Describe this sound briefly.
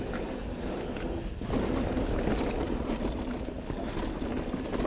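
Mountain bike riding down a dirt singletrack: steady rolling and rattling noise, with a few sharp knocks as it goes over bumps.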